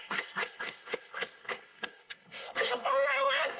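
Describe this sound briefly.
Laughter, including a baby's, in loud repeated bursts over a steady low hum.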